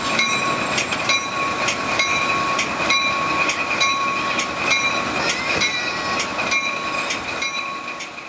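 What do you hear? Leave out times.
Vintage passenger train coaches rolling along the track, with a steady rumble and repeated wheel clicks over the rail joints.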